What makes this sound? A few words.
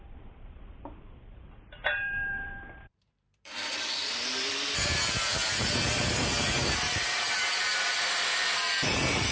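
angle grinder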